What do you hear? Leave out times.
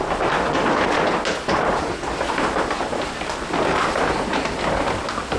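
A large plastic kimchi mat rustling and crackling as it is gathered up and handled, with irregular crinkles throughout.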